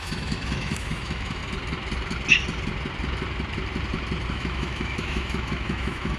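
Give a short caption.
Steady low engine rumble of the park railway's locomotive idling at the station, heard from afar.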